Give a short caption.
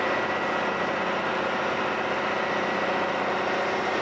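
An engine idling steadily, with a constant high whine over its drone.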